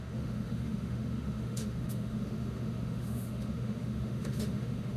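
A steady low hum, with a few faint clicks as a boiled blue crab's shell is picked apart by hand.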